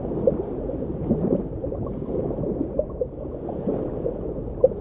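Underwater water sound: a steady gurgling wash of bubbles with many small irregular pops.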